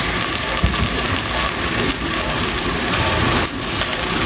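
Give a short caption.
Sliced onions sizzling in hot oil in a stainless steel pot, a steady frying hiss.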